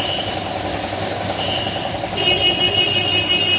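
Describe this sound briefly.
Compressed-air spray gun hissing steadily as it sprays yellow paint onto a tractor wheel rim, over a constant low mechanical hum.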